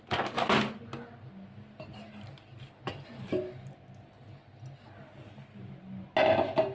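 Kitchen handling sounds: a plastic flour packet rustling as maida flour is shaken out onto a stone counter, a couple of light knocks as the dough ball is handled and set down, and a loud short rustle or knock near the end, over a faint low hum.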